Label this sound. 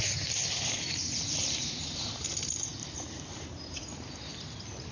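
leaf litter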